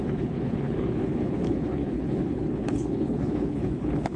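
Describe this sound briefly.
Steady low drone of an Airbus A320-212 cabin in cruise, engine and airflow noise heard from a window seat.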